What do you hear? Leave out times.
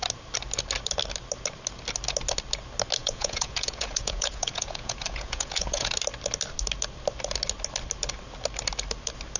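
Fast typing on a split ergonomic keyboard whose keys are mouse switches under 3D-printed plastic keycaps: a rapid, irregular run of small clicks with a few short pauses.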